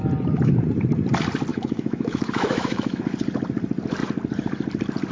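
A boat engine running steadily with a fast low chugging pulse, about ten beats a second, with brief splashes of water now and then.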